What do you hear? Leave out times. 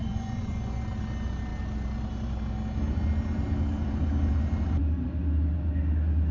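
Iveco city buses' engines running as they idle and drive past.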